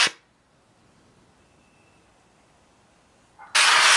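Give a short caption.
Handheld McCulloch steam cleaner jetting steam through a cloth-wrapped triangular attachment onto a vinyl decal to soften its adhesive.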